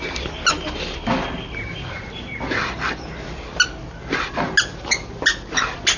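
Wooden spatula scraping and turning a crumbly rice-flour and jaggery mixture in an aluminium karahi, with a run of short, high-pitched squeaks, most of them from about three and a half seconds in.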